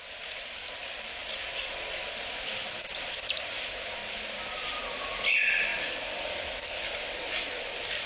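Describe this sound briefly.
Yellow-throated bunting giving short, high calls that each drop in pitch.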